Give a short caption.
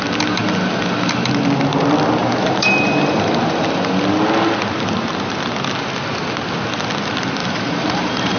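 City street ambience in steady rain: a constant hiss and patter of rain, with indistinct voices of passers-by talking.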